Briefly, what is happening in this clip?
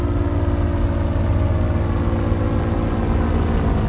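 Paramotor engine and propeller droning steadily in flight.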